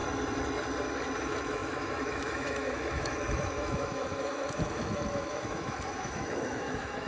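Electric motor and gearbox of a Traxxas TRX-4-based RC rock crawler whining steadily as it creeps up a steep rock crack. Wind gusts rumble on the microphone underneath.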